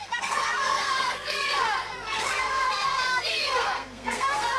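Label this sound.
children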